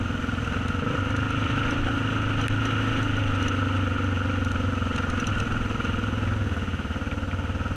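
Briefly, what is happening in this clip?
Yamaha TT350's air-cooled single-cylinder four-stroke engine running as the dirt bike is ridden along a trail, the throttle easing and opening.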